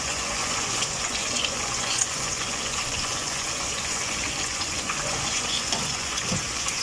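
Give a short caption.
Fish pieces and masala sizzling in an oiled wok, a steady hiss, with occasional light knocks of a spoon against the pan as the pieces are turned over.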